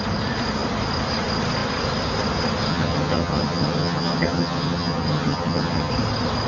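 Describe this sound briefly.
A honeybee swarm buzzing steadily around the hive box it is being shaken into, with a steady high trill underneath.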